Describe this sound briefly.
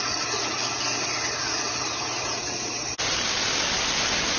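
Band saw cutting a thick wooden heart shape.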